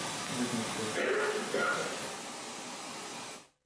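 Steady hiss of a courtroom microphone feed, with a short loud vocal sound, a cough or a clipped word, about a second in and a fainter one just after. The audio cuts off suddenly near the end.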